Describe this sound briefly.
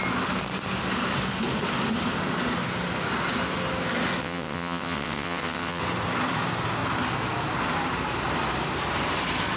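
Kobelco SK220 excavator's diesel engine running steadily as the machine works, with a dense, even machinery noise.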